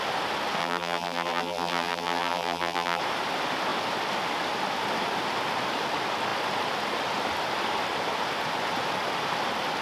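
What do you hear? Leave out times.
Water of a small freestone mountain stream running steadily, a constant even wash with no breaks.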